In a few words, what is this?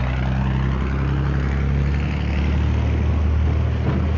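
truck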